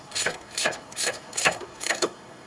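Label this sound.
ratchet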